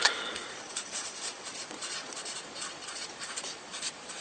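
Felt-tip permanent marker writing on a paper slip: faint, quick scratchy strokes of the tip across the paper. A couple of sharp clicks right at the start.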